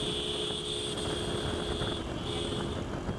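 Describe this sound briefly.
An electric vehicle horn held in long blasts.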